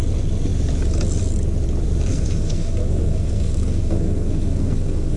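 Boat motor running at trolling speed, a steady low rumble, with a few faint light clicks.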